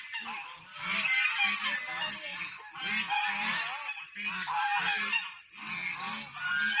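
Many birds calling over and over, their calls overlapping with only brief lulls.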